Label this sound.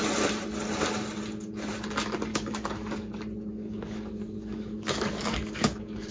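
chip bag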